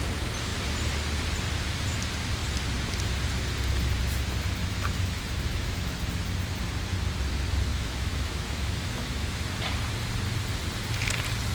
Soundscapes > Nature
Leaves Skittering on asphalt street mixdown 9 5 2025
A very peaceful soundscape of a very very quiet small Illinois town during the middle of the day. Quiet except for the melancholy sound of dry, autumn leaves skipping and hopping down the middle of the street. I find soundscapes like this an instant way to reduce stress, and, an instant way to be transported back to our wonderful, innocent childhoods; childhoods filled with playing with the neighborhood kids until the street-light came on - or until your Mother called you home for supper, whichever came first! Enjoy Sound Devices 702 Microphones: a pair of Sennheiser MKH 416s arranged in XY configuration. Record Date: Friday September 5 2025.
Field-recording, Forest, Leaves, Peacefull, Wind, Woods